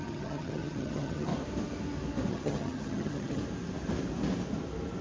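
A moving train heard from its open doorway: a steady running rumble, with the wheels knocking now and then over rail joints.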